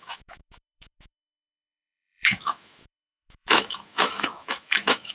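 Close-up eating sounds, chewing and small wet mouth clicks. A near-silent spell is followed, from about two and a half seconds in, by a string of short, sharp clicks and crunches.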